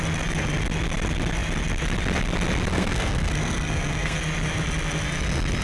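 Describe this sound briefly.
Quadcopter motors and propellers whirring at a steady pitch, with low rushing wind noise.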